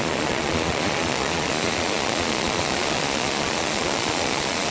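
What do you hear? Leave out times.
Ocean surf breaking and washing up a sandy beach: a steady rush of water.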